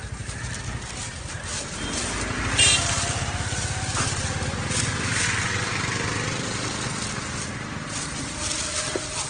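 A small engine running with a steady low pulse, growing louder about two and a half seconds in and then slowly fading as it passes.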